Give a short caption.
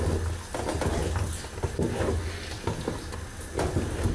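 Wooden spoon stirring a thick sesame-and-hazelnut paste in an aluminium pot.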